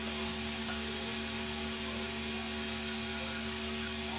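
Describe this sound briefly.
Steady hiss with a low, even hum from a pressure cooker heating on a lit gas burner, with no whistle yet.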